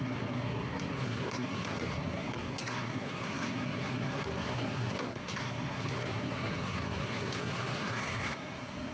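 Diced potato and carrot sizzling in a little liquid in a nonstick frying pan, stirred with a metal spatula that clicks and scrapes against the pan several times, over a steady low hum. The sizzling drops away shortly before the end.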